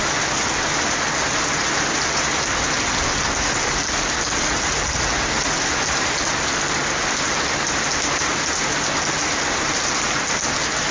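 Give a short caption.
Steady rain falling, an even hiss with scattered individual drop ticks.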